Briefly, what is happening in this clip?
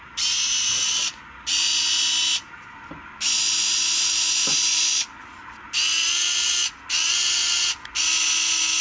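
JIGUOOR cordless electric screwdriver's small motor whining in about ten short bursts, switched on and off by its button.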